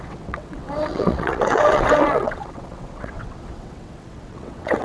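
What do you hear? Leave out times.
Water lapping and splashing against the hull of a small fishing boat, in irregular surges, with a few sharp knocks and clicks.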